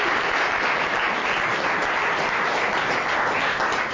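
Audience applauding, steady dense clapping that tapers off at the end.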